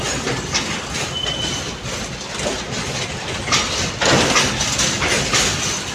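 Freight train's container wagons rolling past: a steady rumble of wheels on the rails with irregular clatter and knocks, loudest a little before four and a half seconds in.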